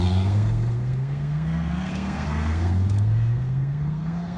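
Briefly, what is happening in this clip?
A high-performance sports car engine accelerating hard, its pitch climbing again and again in short pulls.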